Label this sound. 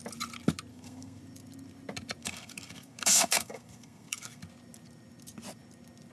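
power screwdriver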